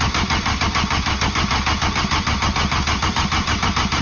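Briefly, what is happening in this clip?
Starter motor cranking a 1987 VW Jetta's four-cylinder turbo diesel engine for a long spell without it catching, in a rapid, even rhythm. The engine has just been re-primed after an injection pump head reseal, and it is turned over with the injector lines loose to bleed air until fuel reaches the injectors.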